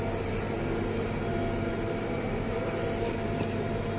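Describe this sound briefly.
Tractor engine running steadily while pulling a hay baler, heard from inside the cab as an even, unbroken drone.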